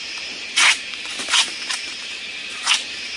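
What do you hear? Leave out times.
Irregular sharp snaps and cracks of dry vegetation, about a dozen spread out.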